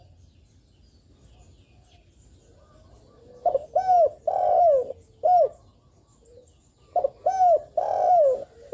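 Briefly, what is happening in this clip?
Spotted dove cooing.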